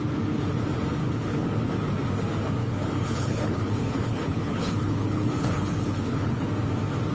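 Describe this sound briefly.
Hydraulic excavator's diesel engine running with a steady low hum as the machine digs, heard from the operator's cab.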